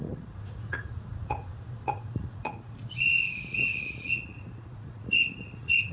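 Four sharp ticks at a steady beat, then a drum major's whistle: one long, slightly warbling blast followed by short blasts in the same tempo, the whistle count-off that starts a marching band.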